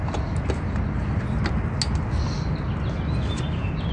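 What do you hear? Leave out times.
Light clicks and taps of metal parts as a carburetor and throttle cable are fitted by hand to a small motorcycle engine, over a steady low rumble.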